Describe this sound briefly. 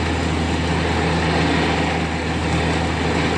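Truck-mounted borewell drilling rig running steadily during drilling.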